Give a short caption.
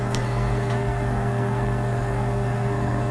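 Steady electrical hum: a low, even drone made of several fixed tones.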